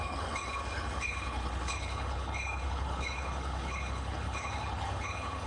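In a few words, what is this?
train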